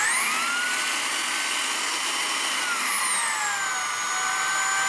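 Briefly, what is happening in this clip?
RAWMID Modern RMV-01 cordless stick vacuum running on a carpet with its stiff brush head.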